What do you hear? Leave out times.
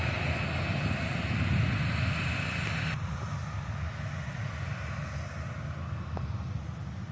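Jet engines of a Boeing 737-700 running steadily, a rumble with a high whine.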